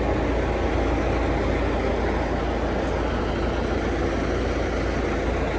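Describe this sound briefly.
Vacuum sewer truck's engine running steadily, a low, even drone.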